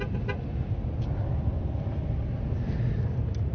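Wind buffeting the microphone outdoors, a steady low rumble, with a short run of rapid, even clicks at the very start.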